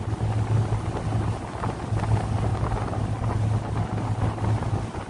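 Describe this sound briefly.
Wind buffeting the microphone on the open deck of a Staten Island Ferry under way, over a steady low hum from the ferry. The mix is noisy and continuous.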